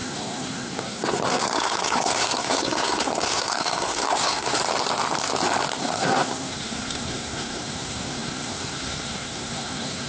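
Plastic bag of shredded Parmesan cheese crinkling as it is handled, starting about a second in and stopping sharply after about five seconds, over a faint steady hum.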